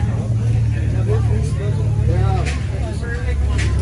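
Indistinct voices of people talking in the background, over a steady low rumble.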